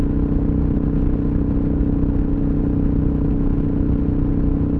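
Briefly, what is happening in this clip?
Harley-Davidson V-twin motorcycle engine running at a steady cruise while being ridden.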